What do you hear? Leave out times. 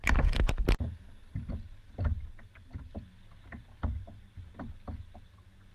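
Water lapping and knocking against a Malibu kayak's hull: irregular bumps and splashes over a low rumble.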